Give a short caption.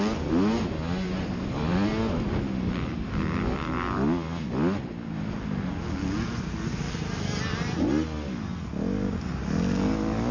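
Honda CRF250R's single-cylinder four-stroke engine racing over dirt, its pitch rising and falling again and again as the throttle opens and closes through the gears, with wind noise on the on-bike camera's microphone.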